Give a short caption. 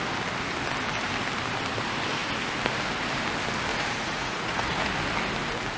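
Steady rain falling on a wet city street, an even hiss with no break.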